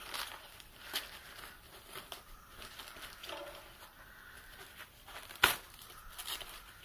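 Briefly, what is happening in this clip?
Plastic foam packaging wrap crinkled and pulled open by hand: irregular rustling and crackling, with several sharp louder crackles.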